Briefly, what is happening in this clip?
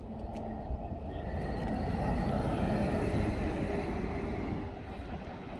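Semi-truck tractor-trailer passing at highway speed.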